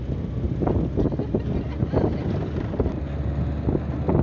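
Open-top off-road vehicle driving across sand: a steady engine rumble and wind buffeting the microphone, with frequent short knocks and rattles from the ride.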